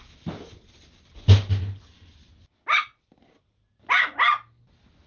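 A dog barking: one bark, then two quick barks close together, after a loud thump about one and a half seconds in.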